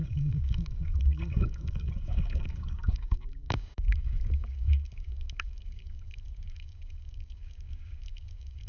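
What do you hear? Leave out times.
Underwater noise heard through a moving camera: a low, uneven rumble of water moving around it, with scattered sharp clicks.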